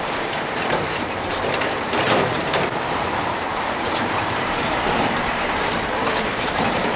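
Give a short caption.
Heavy earthmoving machinery at work.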